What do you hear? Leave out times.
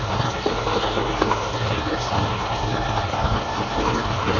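Stream water rushing and trickling over rocks in a steady wash of noise.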